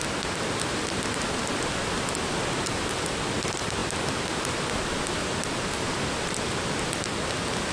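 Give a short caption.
Steady rushing of river water under sharp pops from a wood campfire.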